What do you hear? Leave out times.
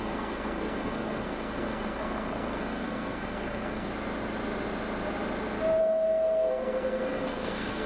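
NYC Subway R46 train running on the rails, a steady rumble with a constant low hum.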